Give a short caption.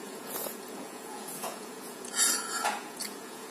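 Light clicks and scrapes of fingers picking food off a plate.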